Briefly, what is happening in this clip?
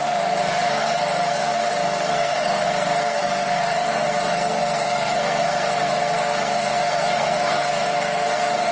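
Bridgeport milling machine running, its spiral end mill cutting the side of a metal block.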